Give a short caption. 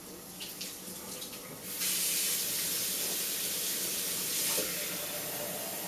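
Kitchen tap running into a sink during washing-up.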